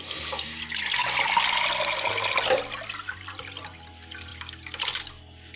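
Water poured from a glass bowl into an empty nonstick pot, splashing loudly for nearly three seconds. About five seconds in, rice tipped from the bowl lands in the water with a shorter splash.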